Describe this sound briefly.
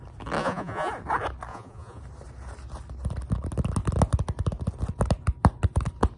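Fingertips tapping and scratching quickly on a grey fabric-covered hard case close to the microphone.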